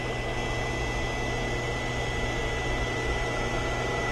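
Steady electrical hum and fan whir from the powered HHO pulse circuit and its cooling fan, with a thin high whine held steady above it.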